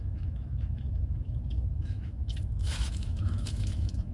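A person biting into and chewing a crispy hash brown, with a few sharp crunches around three seconds in, over a steady low rumble.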